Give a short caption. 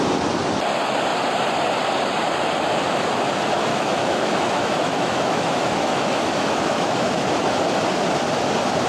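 The Vydra river rushing over rocks: a loud, steady roar of fast mountain water.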